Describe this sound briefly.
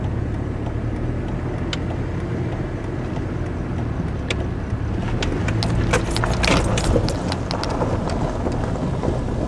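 Car running with a steady low rumble.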